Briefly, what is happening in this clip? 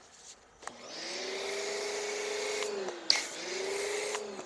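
Pressure washer with a foam cannon spraying soap.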